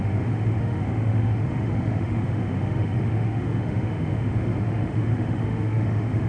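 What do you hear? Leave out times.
Steady cabin noise of a jet airliner on the ground, heard from inside the cabin: idling jet engines and air-conditioning making an even, unchanging hum with a faint high whine.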